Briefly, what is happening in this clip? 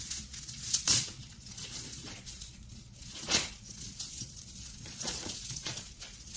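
Beaded necklaces and metal chains rattling and clicking against each other as they are handled and untangled by hand, a continuous light jingling rustle with three sharper clicks.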